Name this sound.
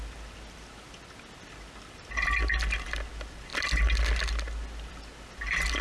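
bird bathing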